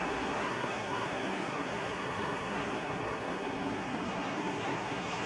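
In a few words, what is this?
surf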